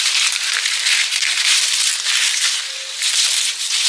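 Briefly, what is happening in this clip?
Crisp, irregular rustling and crackling of leaves and plant stems, coming in uneven bursts.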